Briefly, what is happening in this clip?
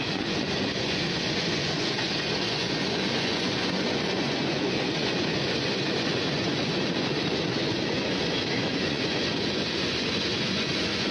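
Freight train cars rolling past close by: a steady, unbroken noise of steel wheels running on the rails as covered hoppers and tank cars go by.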